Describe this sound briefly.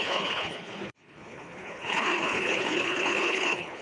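Metal lathe screw-cutting a coarse thread into a metal shaft. Loud cutting passes with a steady high ringing tone alternate with quieter stretches of the lathe running between passes, about seven passes in all.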